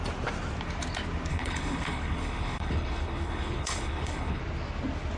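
A few scattered sharp clicks and taps from a farrier's steel hand tools and pulled horseshoe nails as he works a horse's hoof, over a low steady background noise.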